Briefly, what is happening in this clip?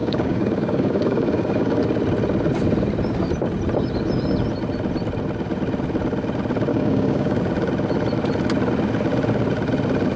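Small tiller outboard motor on an aluminium boat, running steadily.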